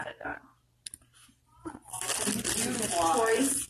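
Fabric rustling and crinkling close to the microphone, starting about two seconds in, with a person's voice over it.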